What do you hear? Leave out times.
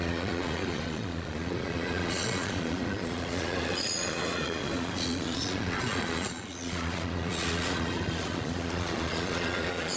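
Double-stack intermodal freight cars rolling past close by, a steady heavy rumble of wheels on rail with several brief high-pitched wheel squeals.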